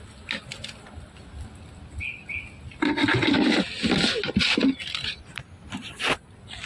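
Dry leaf litter and twigs crunching and rustling as someone moves over the forest floor, loudest for about two seconds from three seconds in, with a few light clicks before and after.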